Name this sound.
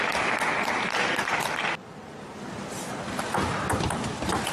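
crowd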